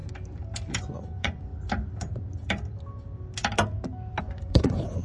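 Hand ratchet clicking in short, uneven strokes on a 10 mm socket, working the 10 mm bolts loose on the back side of the hub, with a sharper clack of metal about five seconds in.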